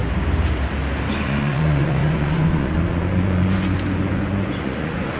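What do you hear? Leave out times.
Low steady hum of a vehicle engine.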